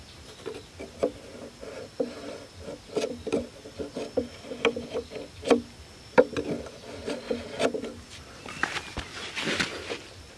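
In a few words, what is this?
knife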